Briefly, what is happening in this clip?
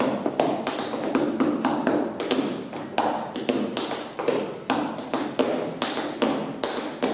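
Unaccompanied tap dancing.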